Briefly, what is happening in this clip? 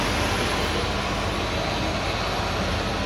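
Steady rumble of road traffic, an even noise with a strong low end and no separate events.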